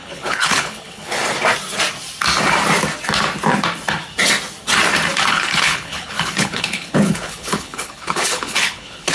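Hard plastic toy doctor-kit pieces being handled on a table, clicking and clattering against each other with irregular rustling, and a few heavier knocks.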